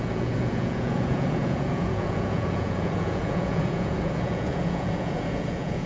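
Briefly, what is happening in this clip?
Engine and tyre noise inside the cabin of a four-wheel-drive vehicle driving along firm beach sand. The engine note steps in pitch a few times.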